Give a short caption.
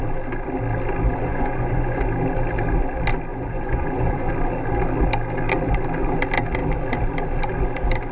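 Handbike rolling along a paved street, heard through the bike-mounted camera: a steady rumble of tyres and wind with scattered light clicks and rattles.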